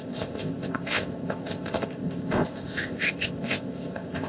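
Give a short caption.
Small kitchen knife slitting long green peppers and scraping out their seeds over a plastic tray: faint crisp cuts and scrapes, with a few sharper clicks.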